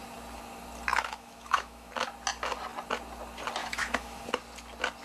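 Close-up eating sounds: a run of short, irregular crunches and clicks, a few a second, over a low steady hum.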